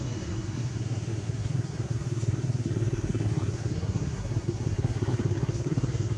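An engine running steadily at idle, a low, fast, even throb.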